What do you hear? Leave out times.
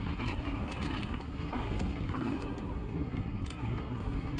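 Mountain bike ridden fast down a dirt trail: wind rushing over the camera microphone, tyres rolling over dirt and stones, and the bike knocking and rattling over bumps.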